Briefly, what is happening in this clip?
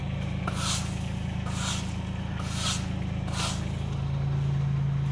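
Push broom sweeping a concrete workshop floor: repeated short, scratchy brush strokes, in clusters with pauses between. A steady low hum runs under the sweeping.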